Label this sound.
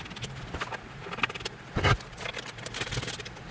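handling noise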